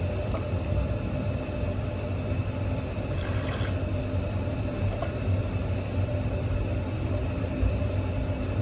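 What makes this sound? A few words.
hum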